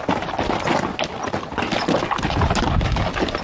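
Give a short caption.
A string of loaded pack mules walking past, their hooves clopping in many sharp, irregular steps on the rocky trail.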